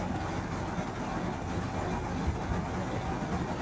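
Steady low background noise, a hum and hiss of the recording room and microphone, with no distinct events.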